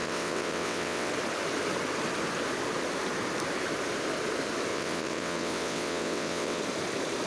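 Shallow rocky river rushing over stones in small rapids: a steady rush of running water.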